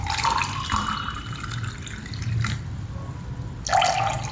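Water poured from a small clay pot into a glass tumbler, a splashing trickle that fades out about three seconds in. It starts again near the end as a second glass is filled.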